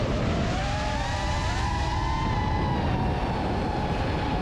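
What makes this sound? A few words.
drone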